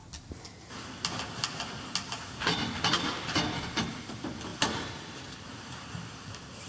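Scattered sharp clicks and knocks over a steady hiss, after a brief dropout right at the start: handling noise as a handbell choir gets ready to play, with no bell tones yet.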